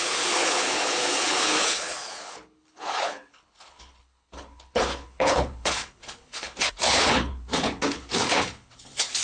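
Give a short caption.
Abrasive cut-off saw (chop saw) cutting through steel bar.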